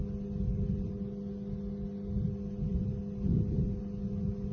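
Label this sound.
hum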